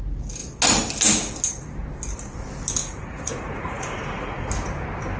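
Plastic wiring connectors on a motorcycle's fuel-injector harness clicking and rattling as they are handled: two sharp clacks about half a second in, then a string of light clicks.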